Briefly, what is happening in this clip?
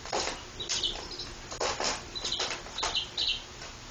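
Three-day-old Speckled Sussex and Rhode Island Red chicks, faint: brief high peeps here and there over the scratch, tap and rustle of their feet and beaks on newspaper.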